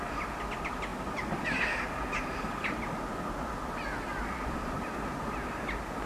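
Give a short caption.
Crows cawing repeatedly at irregular intervals over a faint steady hum.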